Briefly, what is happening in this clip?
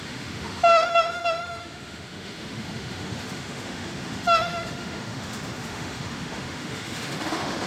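A freight train of tank wagons passing close by: steady rumble of steel wheels on the rails with a quick run of clicks over the rail joints.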